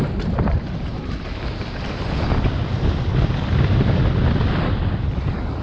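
Wind buffeting a helmet-mounted camera's microphone as a Specialized Turbo Levo Comp e-mountain bike descends dirt singletrack, with a low rumble of tyres over the trail and scattered knocks and rattles from bumps.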